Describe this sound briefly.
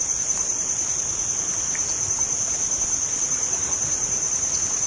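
Insect chorus: a continuous high-pitched trill that holds steady without a break.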